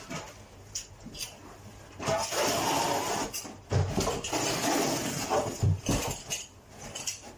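Carpet being worked into place by hand at the wall edge. A rough scraping noise runs for a few seconds from about two seconds in, with scattered knocks and clanks of hand tools on the floor; two of the knocks are heavier.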